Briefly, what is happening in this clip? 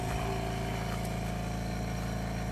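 A machine's motor running steadily with a low, even hum, with a few faint knocks over it.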